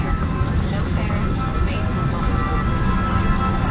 Recording of a landing in Alicante. Ryanair flight from Krakow.
Recorded with Soundman OKM on Zoom H2n.
2 November 2016, 23:57